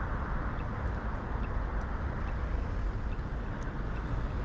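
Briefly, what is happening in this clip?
City road traffic at a busy intersection, with cars passing across in front. The low rumble sounds like wind on the microphone.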